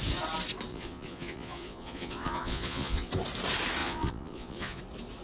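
Plastic cling wrap crinkling and rustling as gloved hands lift it off dough balls, with a couple of light knocks near the middle.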